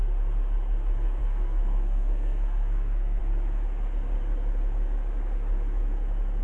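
Heavy truck's diesel engine idling in neutral, heard from inside the cab as a steady, loud, low rumble.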